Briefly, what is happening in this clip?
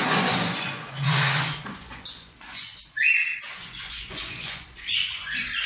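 Caged breeding parrots chirping and squawking, with flapping wings and scattered sharp clicks and rattles.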